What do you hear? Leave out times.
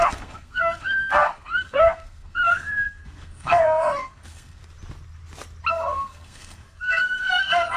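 A pack of beagles baying and yelping in quick, repeated high calls.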